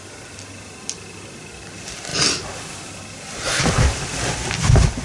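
A quiet room, then rustling and a few low thumps as a person gets up off a sofa.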